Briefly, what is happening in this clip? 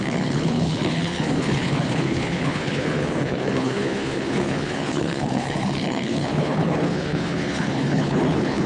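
Several 150 cc racing kart engines running at high revs, their pitch rising and falling as the karts accelerate, lift off for corners and pass by.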